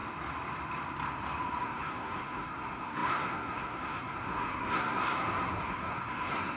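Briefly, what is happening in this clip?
Sport ATV engines revving and running hard as the quads drift in tight circles on smooth concrete. The sound echoes in an enclosed garage and swells louder several times.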